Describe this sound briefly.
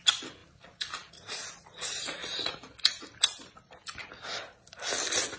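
Noodles in spicy broth being slurped up from chopsticks.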